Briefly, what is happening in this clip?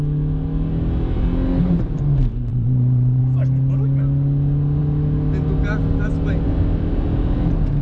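Tuned VW Bora 1.9 TDI four-cylinder turbodiesel with a straight exhaust from the turbo, accelerating hard in the gears. The engine note rises steadily.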